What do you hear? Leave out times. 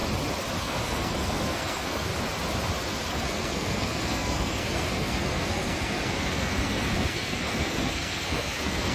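Steady rushing noise of a car driving on a wet road in heavy rain: tyre spray and rain with road noise, and no engine note standing out.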